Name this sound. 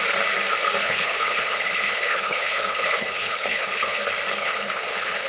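frying oil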